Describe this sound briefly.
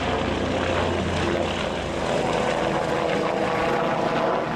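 Helicopter flying over close by.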